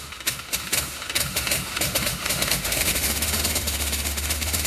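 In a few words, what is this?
radial engine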